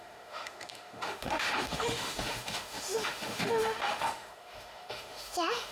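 A young girl's wordless voice sounds close to the microphone, mixed with rustling and knocking as the camera is handled. Just before the end comes a short vocal sound rising in pitch.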